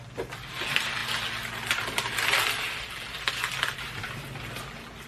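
Onion stalks and papery skins rustling and crackling as they are handled and pushed through a wire panel, with several sharp clicks along the way. A steady low hum runs underneath.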